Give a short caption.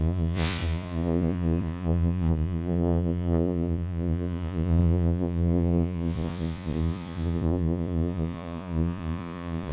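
Kubota B2230 compact tractor's three-cylinder diesel engine running at idle, a steady low drone.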